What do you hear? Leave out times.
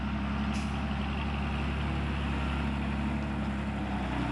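Heavy diesel engine of an earthmoving machine running and revving up and down under load, its pitch rising and falling repeatedly.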